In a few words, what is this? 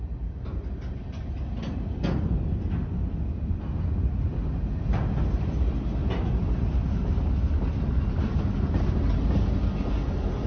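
freight train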